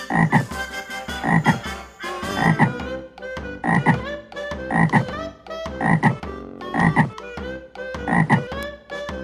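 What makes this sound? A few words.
frog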